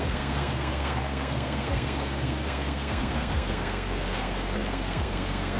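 Small waterfall pouring into a rock pool: a steady rush of falling water with a deep low rumble underneath.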